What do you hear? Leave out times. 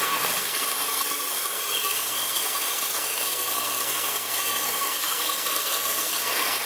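Table saw running and ripping 18 mm plywood: a steady whine from the spinning blade over the noise of the cut.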